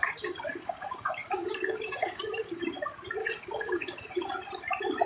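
Water splashing and gurgling in quick, irregular little bursts, with a thin, steady high-pitched whine behind it that drops out briefly twice.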